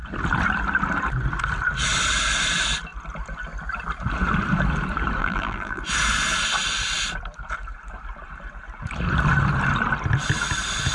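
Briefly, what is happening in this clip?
Scuba diver breathing through a regulator underwater.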